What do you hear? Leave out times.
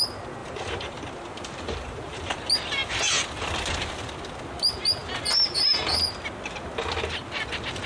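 Many small aviary birds chirping and calling.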